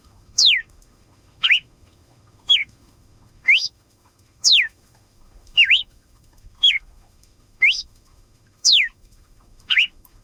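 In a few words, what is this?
cardinal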